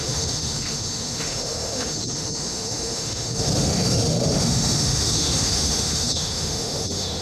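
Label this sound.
insects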